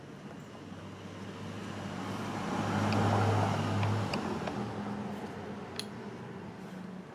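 A vehicle passing by: a rushing noise with a steady low hum that swells to a peak about halfway through and fades away. A few light ticks and one sharp click a little after five and a half seconds in come from work on the mirror housing.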